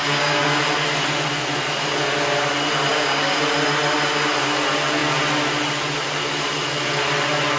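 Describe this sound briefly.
MikroKopter multirotor drone hovering, its electric motors and propellers making a steady buzzing whine with gentle swells in level.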